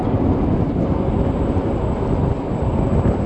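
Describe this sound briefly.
Steady rumble of a Rhaetian Railway passenger train's coaches running over the stone viaduct, heard from an open coach window with wind on the microphone.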